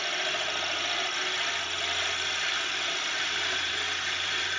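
A drill bit in a wood lathe's tailstock chuck boring into a spinning bolly gum hardwood pen blank, giving a steady, harsh squealing noise over a low hum.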